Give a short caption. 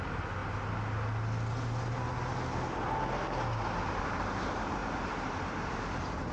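Car driving along a road: steady engine and tyre noise.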